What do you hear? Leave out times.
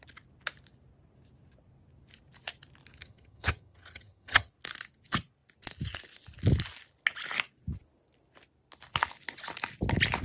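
Hands working slime: sticky crackling and tearing sounds in repeated bursts as slime is pulled and pressed.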